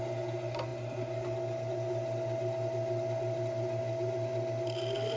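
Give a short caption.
Power saw cutting a wooden mallet handle: the motor runs steadily and its pitch sags while the blade is in the wood, recovering between cuts.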